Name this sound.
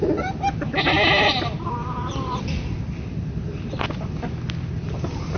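farm animals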